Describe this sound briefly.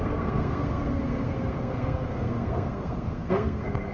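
2013 Porsche Boxster S (981) flat-six heard from inside the cabin, revs falling under hard braking.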